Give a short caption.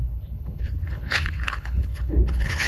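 Small objects set down and moved about on a wooden desk: several knocks, clinks and scrapes.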